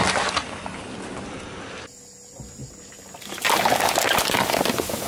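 A car tyre rolling over a watermelon, squashing the rind and flesh with wet crunching. About three and a half seconds in, a tyre crushes plastic cups full of soda: loud crackling plastic and splashing liquid.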